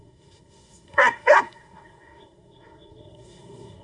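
Border collie barking twice in quick succession, two loud, short barks. This is the excited, over-aroused barking during trick work that the 'sh' cue is meant to quiet.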